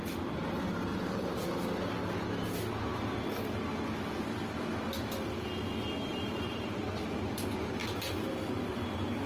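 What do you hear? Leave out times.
ATM keypad being pressed: short high beeps and a scatter of sharp clicks over a steady low hum.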